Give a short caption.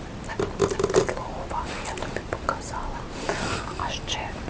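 A woman talking quietly in a whisper.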